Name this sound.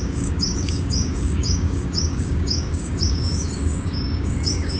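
bird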